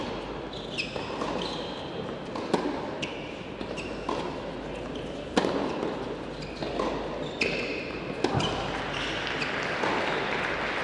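Tennis rally on an indoor hard court: sharp racket strikes and ball bounces at irregular intervals, echoing in the hall, with brief high squeaks of tennis shoes on the court.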